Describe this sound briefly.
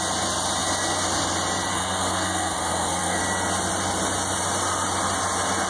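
ABI TM 13/16 SL crawler piling rig's engine running steadily.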